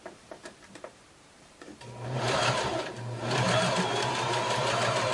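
Electric sewing machine running at a steady speed, stitching through layered quilt fabric. It starts about two seconds in, after a few faint clicks.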